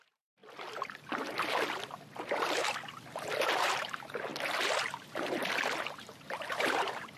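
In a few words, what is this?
water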